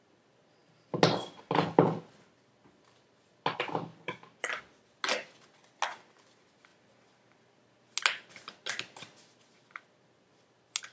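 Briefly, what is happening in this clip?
Tarot cards being handled on a wooden table: irregular clicks and light taps as cards are picked up, flicked and set down, in scattered clusters.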